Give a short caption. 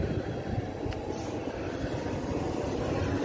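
Stadler FLIRT electric multiple unit pulling out past the platform: a steady low rumble of wheels on rail.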